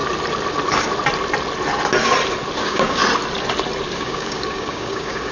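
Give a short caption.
Hot oil sizzling steadily around french fries as they are scooped out of the pot with a metal slotted spoon.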